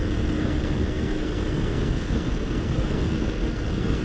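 Honda CBR250R's single-cylinder engine running steadily at road speed, under a heavy rush of wind noise on the microphone.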